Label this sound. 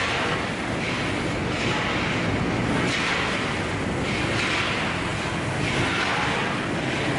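packaging machine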